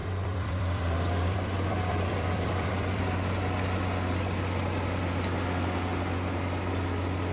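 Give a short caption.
Heavy construction machine's diesel engine running steadily with a deep low drone.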